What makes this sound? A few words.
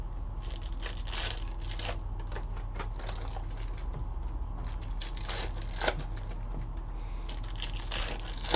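card pack wrapper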